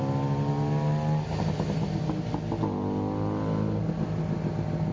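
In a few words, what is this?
tuk-tuk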